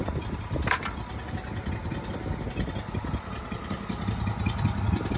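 Timberking 1600 sawmill's gas engine idling steadily between cuts, with one short sharp click about half a second in.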